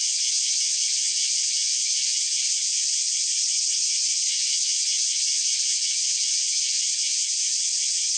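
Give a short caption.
Cicada buzzing: a steady, high-pitched shrill drone with a fine, rapid pulse.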